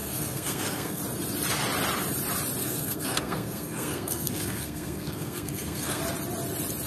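Moulded lumps of sand and gravel being crushed and crumbled in bare hands: a continuous gritty crunching with grains trickling and scraping, and a few sharper crunches here and there.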